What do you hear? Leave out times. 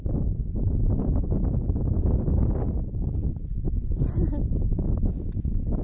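Wind buffeting the microphone: a heavy low rumble that rises and falls in gusts.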